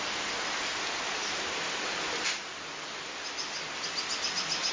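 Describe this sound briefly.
Steady rain falling on leaves, an even hiss.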